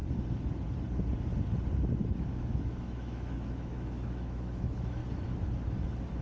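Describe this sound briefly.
Steady low engine rumble and wind noise from the vehicle carrying the camera as it moves along.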